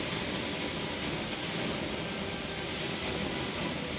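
Steady rushing noise with a low rumble.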